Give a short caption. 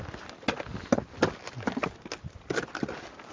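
Scattered clicks, knocks and scrapes of gloved hands, boots and metal climbing gear against rock during a rock scramble, picked up close by a helmet-mounted camera, with a few louder rushes of handling noise.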